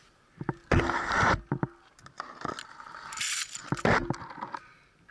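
Close-up handling noise from a telescoping metal pole and climbing gear: scattered clicks, with a long scraping rub about half a second in and two more just past halfway.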